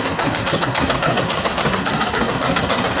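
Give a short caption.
Several steam traction engines working together, their exhaust beats overlapping into a dense, rapid chuffing with steam hiss, as they pull under heavy load.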